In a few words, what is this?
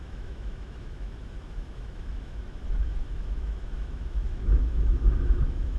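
wind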